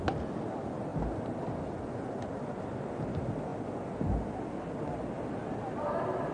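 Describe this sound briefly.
Badminton rally in an indoor arena.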